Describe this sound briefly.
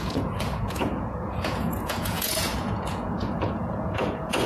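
A window being opened: an irregular run of mechanical clicks and clacks from the latch and frame.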